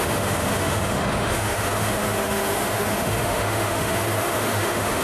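Compressed-air gravity-feed spray gun hissing steadily as it sprays a coat of sealer, over a steady hum.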